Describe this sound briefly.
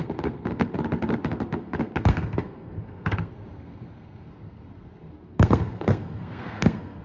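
Aerial fireworks bursting.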